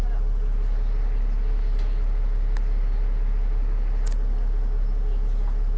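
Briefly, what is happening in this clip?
Inside a moving single-deck bus: steady engine and drivetrain drone with a deep rumble, a constant hum and road noise.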